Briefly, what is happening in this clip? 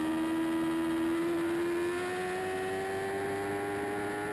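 2008 Yamaha R6's inline-four engine under racing throttle, heard onboard with wind rush.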